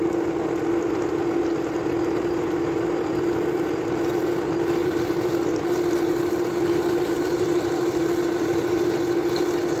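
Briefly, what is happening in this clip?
Metal lathe running steadily with a constant tone while a twist drill in the tailstock bores into a spinning gear blank, coolant pouring and splashing over the cut.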